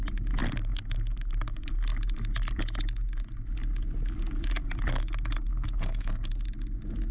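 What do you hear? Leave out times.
Mountain bike riding over rough dirt singletrack: a constant low rumble of wind and vibration on the microphone, with frequent irregular clicks and rattles from the bike over the trail.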